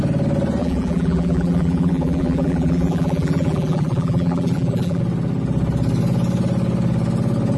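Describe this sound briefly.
Engine of a small motorized banca running steadily at an even pitch while the boat is underway.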